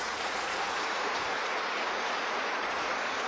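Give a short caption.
Audience applause.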